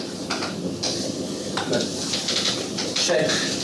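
Chalk writing on a blackboard: a run of short scratching and tapping strokes as characters are written. A short low sound about three seconds in.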